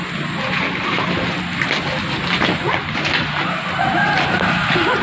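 Rural outdoor ambience with a chicken clucking in the background, its call wavering near the end, and scattered sharp crackles of steps on dry leaves and twigs.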